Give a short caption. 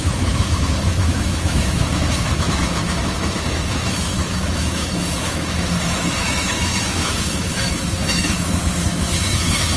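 Freight train tank cars and boxcars rolling past close by: a steady rumble of steel wheels on rail with wheel squeal.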